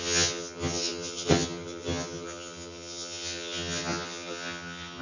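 Thin curled paper scrap strips rustling and crinkling as a hand gathers them up off a cutting mat, with small clicks and taps. The rustling is busiest at first and thins out after about two and a half seconds.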